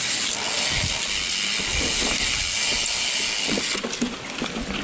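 Mountain bike rolling downhill on a dirt trail: a steady hiss of tyres and the coasting freehub ratchet buzzing, which stops about four seconds in, with small knocks and rattles of the bike over roots and bumps.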